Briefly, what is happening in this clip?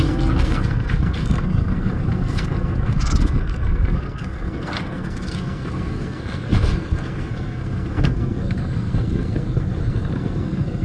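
Steady low rumble of a small fishing boat's engine running.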